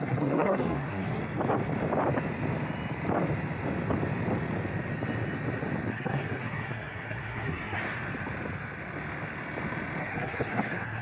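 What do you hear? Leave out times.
A vehicle travelling along a road with its engine running, and wind gusting irregularly across the microphone.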